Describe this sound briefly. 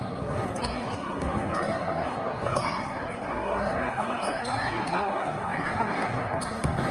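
Live game sound of high school basketball in a gymnasium: a basketball bouncing on the hardwood, sneakers squeaking and players' and spectators' voices echoing in the hall.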